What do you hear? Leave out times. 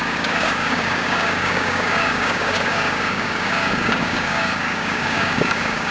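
Small engine-driven portable water pumps running steadily, drawing water out of the trench through their hoses, with a few faint knocks from digging.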